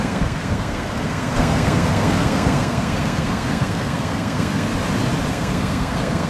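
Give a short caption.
Steady rush of ocean surf breaking, a continuous wash of noise.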